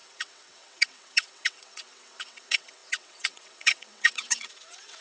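Quick irregular squeaks and clicks, about two or three a second, from hands, feet and body working against a rubber gym floor mat during repeated push-ups. A faint steady hum runs underneath.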